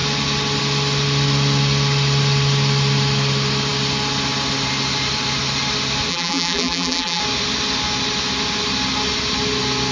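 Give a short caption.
CNC router spindle milling aluminium plate with a small end mill: a steady high machine whine over a hissing cutting noise.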